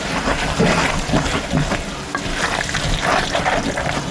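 Wooden spoon stirring a thick tomato and green-chili mixture in a metal pot, with irregular scrapes and knocks against the pot over a steady faint sizzle.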